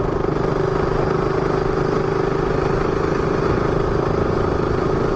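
KTM RC 200's single-cylinder engine running at a steady cruise, its note holding level without revving up or down, over a heavy rumble of wind on the microphone.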